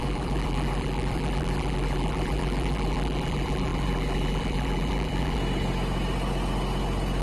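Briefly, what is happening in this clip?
Tractor engine idling steadily, a loud, even low hum that does not change.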